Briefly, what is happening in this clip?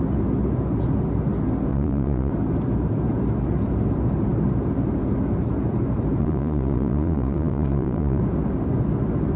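Steady roar of a jet airliner's cabin in flight, engine and airflow noise.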